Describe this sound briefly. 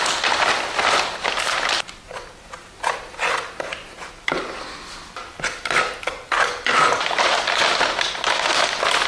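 Thistle Bonding plaster powder, a grainy gypsum undercoat, poured from its paper bag into a small tub of water.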